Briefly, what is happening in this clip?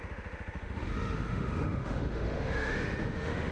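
Dirt bike engine pulling away and accelerating.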